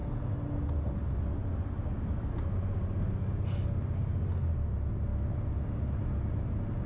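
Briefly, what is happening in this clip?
Inside a city transit bus cruising at highway speed: steady engine drone and road rumble.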